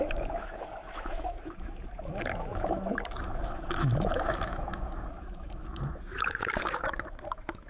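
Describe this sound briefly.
Muffled underwater sound from a GoPro in its waterproof housing below the sea surface.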